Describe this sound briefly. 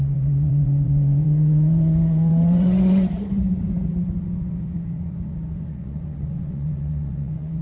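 Car engine heard from inside the cabin while driving.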